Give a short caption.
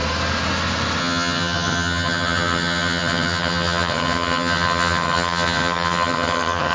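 Turbocharged five-cylinder air-cooled diesel engine of a SAME Tiger 100 tractor running steadily under load while it drives a Feraboli Extreme 265 round baler picking up and baling straw.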